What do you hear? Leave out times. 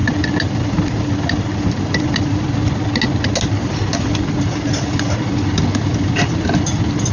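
Metal tools tapping and clicking against a stand fan's motor housing as it is worked apart or reassembled.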